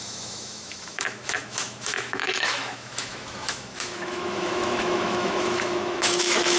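Steel chainsaw chains clinking and rattling against each other and a metal workbench as they are handled: a quick run of sharp metallic clinks. After that comes a steady hum, with harsher noise building near the end.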